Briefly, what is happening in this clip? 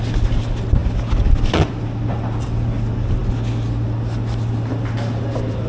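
Knife and hands working salmon on a cutting board: scattered knocks and taps.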